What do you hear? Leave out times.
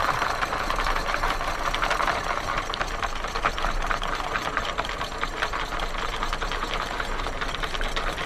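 Handmade popsicle-stick model engine running on 12 V DC and driving its reduction gears, shafts and propeller: a steady, rapid mechanical clatter.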